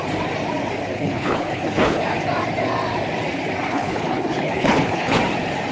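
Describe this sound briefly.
Metro-North commuter train passing close by at a station platform, a steady rumble of coaches going past.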